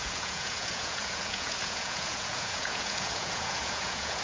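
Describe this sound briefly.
Small waterfall: a thin stream of water dropping off a rock overhang and splashing steadily into a shallow pool.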